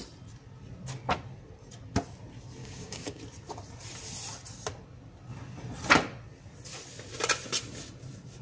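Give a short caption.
Glossy magazine pages being turned and handled by hand: repeated paper rustles and flaps with a few sharp taps.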